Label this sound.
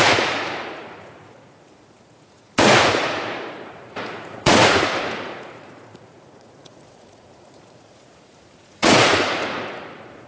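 rifle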